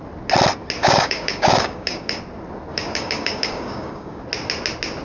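Airsoft gunfire: three loud shots about half a second apart, then two quick clusters of fainter, sharper shots.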